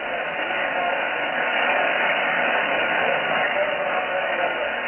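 Shortwave receiver audio in lower-sideband mode on the 80 m band: steady band-noise hiss, cut off sharply above about 3 kHz by the receiver's filter, with faint traces of a weak sideband signal underneath.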